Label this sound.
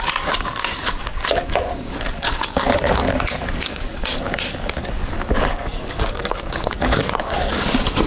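ice eating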